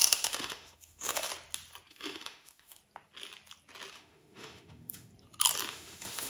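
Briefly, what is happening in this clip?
A ridged oven-baked potato chip bitten and chewed.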